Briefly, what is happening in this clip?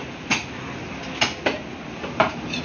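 Butcher's knife working a side of beef on a wooden log chopping block.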